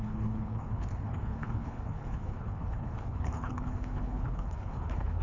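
Light, scattered clicks and ticks of birds pecking seed from a metal feeder tray, over a low steady rumble.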